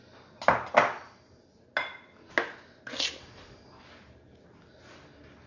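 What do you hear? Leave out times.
A kitchen utensil clinking and knocking against a mixing bowl as pancake batter is scooped out and divided.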